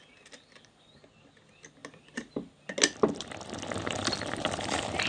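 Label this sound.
frying food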